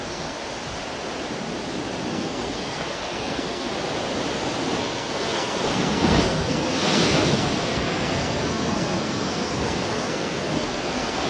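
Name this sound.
ocean waves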